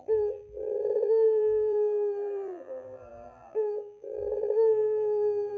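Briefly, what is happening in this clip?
Barbary dove (puter) cooing in long, drawn-out 'pelung' coos.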